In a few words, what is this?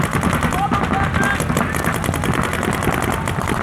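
paintball marker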